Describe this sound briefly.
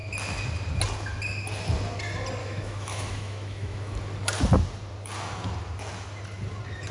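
Badminton rally in a large indoor hall: sharp racket strikes on the shuttlecock.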